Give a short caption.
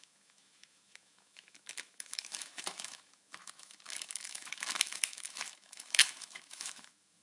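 Plastic packaging crinkling and rustling in irregular bursts as wrapped parts are pulled from a box and handled.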